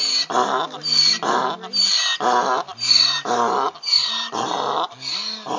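Donkey braying: a long run of hee-haws, a high in-breath note and a lower out-breath note alternating about twice a second.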